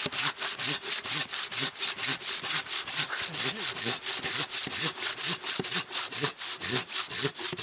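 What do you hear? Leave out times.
Large folding hand saw cutting through a log with steady, rapid back-and-forth strokes, the teeth rasping through bark and wood.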